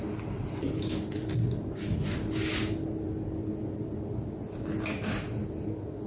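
Soft handling sounds of a fire-roasted eggplant: a few short faint scrapes and rustles as the charred skin is peeled off and a knife cuts off the stem, over a low steady hum.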